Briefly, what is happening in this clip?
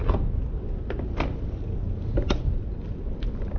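Low wind rumble on the microphone of a camera carried on a moving bicycle, with scattered sharp clicks and rattles.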